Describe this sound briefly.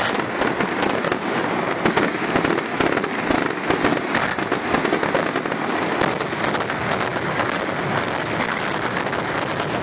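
Daytime fireworks going off in rapid succession.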